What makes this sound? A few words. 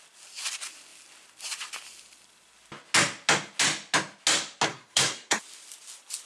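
hammer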